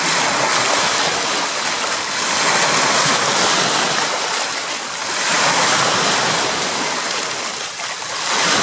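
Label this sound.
sea waves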